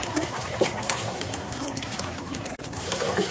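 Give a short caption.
Water splashing and trickling as a person swims up to an inflatable boat, with many small irregular splashes, over a faint steady low hum.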